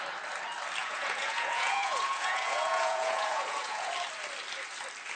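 Studio audience applauding after a punchline, with voices calling out over the clapping; the applause fades near the end.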